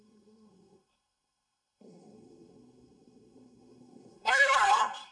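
Poodle growling low and steadily, breaking off about half a second in and starting again a second later. Near the end a man gives a short, loud scream.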